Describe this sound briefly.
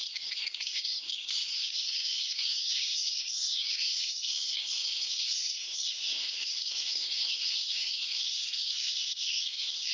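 Swiftlet call recording: a dense, continuous twittering of many high-pitched swiftlet chirps, the kind of looped lure sound played in swiftlet houses to draw the birds in to nest.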